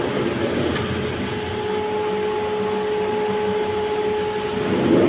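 Pull-out wire dish-rack drawer under the sink sliding open on its runners, with a steady whirring hum for about three seconds in the middle.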